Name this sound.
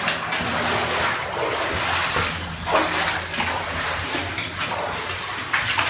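footsteps in water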